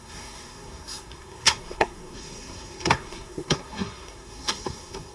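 Milling machine running with a slitting saw spinning on its arbor: a steady low hum with irregular sharp metallic clicks and knocks. Near the end comes a burst of loud metal clatter with high ringing, the sign of the slitting saw catching and being damaged.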